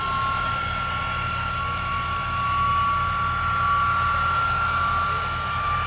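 Replica Fokker Dr.1 triplane's engine running as the aircraft lands on grass: a steady low drone, with a steady high whine over it.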